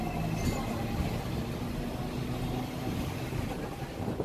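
Ride noise on board a moving Hong Kong double-decker tram: a steady low hum and rumble of the tram running on its rails, with a couple of brief knocks. The engines of double-decker buses alongside mix in.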